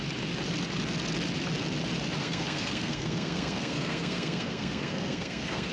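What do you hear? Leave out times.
Fire hose spraying water onto a burning room, a steady rushing spatter over the fire, with a steady low hum underneath.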